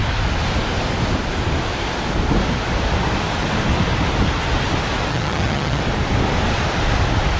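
Steady rushing of a mountain river cascading over granite slabs and boulders, mixed with wind rumbling on the microphone.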